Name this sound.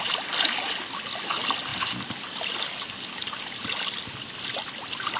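water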